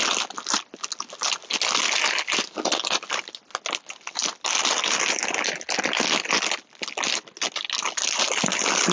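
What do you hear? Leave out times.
Packaging being opened by hand.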